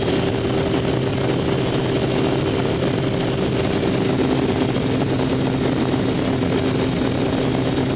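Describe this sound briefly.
Propeller engine of a skydiving jump plane, heard from inside the cabin as a loud, steady drone. Its hum holds a few constant low tones over a rush of noise, with no change in pitch.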